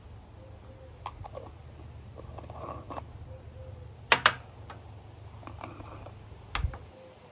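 Small glass spice jar being handled: a few sharp clicks and taps, the loudest a quick pair a little past halfway, with a soft rustle shortly before them.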